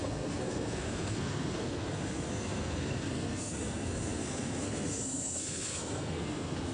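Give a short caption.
Double-stack intermodal freight cars rolling past, giving a loud, steady noise of steel wheels on rail.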